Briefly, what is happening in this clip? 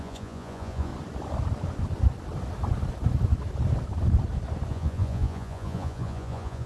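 Wind buffeting the microphone in uneven gusts, over the steady rush of a flowing river.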